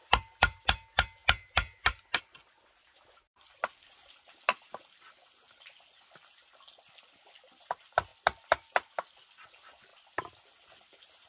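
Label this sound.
chisel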